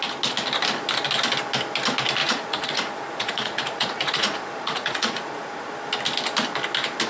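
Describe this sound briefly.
Typing on a computer keyboard.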